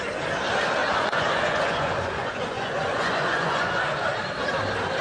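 Theatre audience laughing, swelling about half a second in and holding steady.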